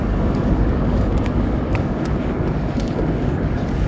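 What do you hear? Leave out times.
Steady low rumble and hiss of wind on the microphone and water around a kayak, with a few faint light ticks.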